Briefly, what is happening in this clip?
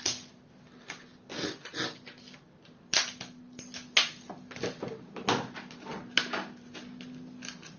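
Irregular sharp clicks, taps and knocks of hard plastic and metal as a ThinkPad W540 laptop is shut, turned over and its open RAM bay worked on by hand, with memory modules being handled.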